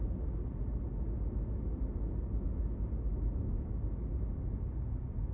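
Steady road and tyre rumble inside a moving car's cabin.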